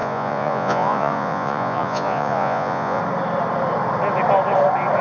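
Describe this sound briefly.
A steady din of many indistinct voices over running vehicles, none of it clear enough to make out words, picked up on a police body-worn camera.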